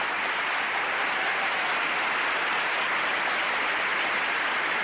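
Large theatre audience applauding steadily: dense, continuous clapping that does not let up.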